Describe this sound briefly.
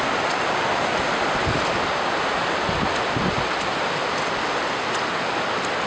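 Fast mountain river rushing over rocks: a steady, even rush of water.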